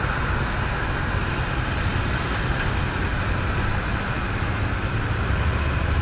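Motorcycle engine running steadily at low speed, a low, even rumble.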